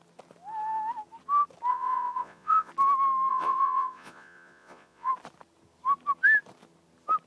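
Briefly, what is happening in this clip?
A person whistling to call a horse: bursts of short rising chirps and longer held notes, repeated in groups with short pauses.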